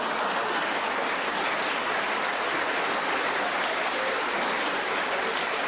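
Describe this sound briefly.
Live audience applauding, steady dense clapping throughout.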